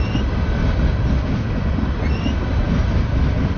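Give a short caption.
Freight train cars rolling past close by.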